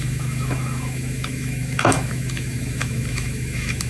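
Light metallic ticks and clicks of a T-handle hex key backing a bolt out of a small engine's intake manifold, with one sharper click about two seconds in. A steady low hum runs underneath.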